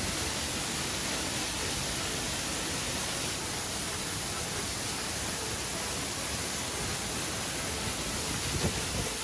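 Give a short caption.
Waterfall's water rushing in a steady, even hiss that fills the whole range from low to high.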